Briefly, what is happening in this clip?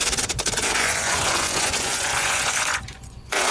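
Brown packing tape being pulled off its roll and wrapped around a refrigerator's door, with a rasping screech in several long pulls broken by short pauses.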